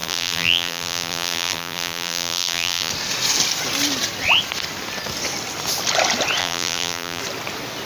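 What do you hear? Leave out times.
Pond water sloshing and splashing in short bursts as two boys wade waist-deep, groping for fish by hand.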